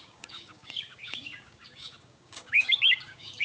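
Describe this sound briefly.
Caged red-whiskered bulbuls singing.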